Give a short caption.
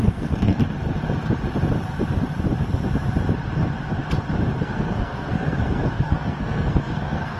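Steady rush of wind over a bike-mounted action camera's microphone, mixed with tyre noise from a road bike riding on asphalt at about 25 mph.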